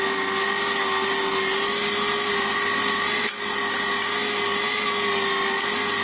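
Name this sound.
meat grinder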